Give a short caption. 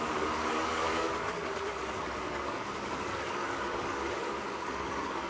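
Engine of a rat-rod pickup with open exhaust headers running loud and revving on a dirt track.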